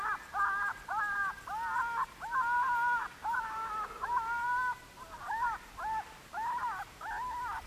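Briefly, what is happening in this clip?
Predator call playing a looped animal distress sound.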